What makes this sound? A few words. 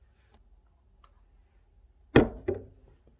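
hair styler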